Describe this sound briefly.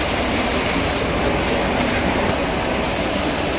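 Packaging line machinery running: a steady, dense mechanical noise with no breaks.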